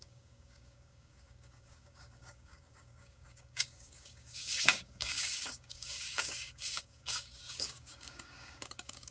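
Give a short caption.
Paper being torn and rustled by hand in short, scattered rips, with light taps and clicks, over a faint steady hum.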